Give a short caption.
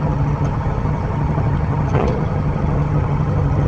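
Diesel tractor engine running steadily, heard from inside the cab, towing a loaded grain cart.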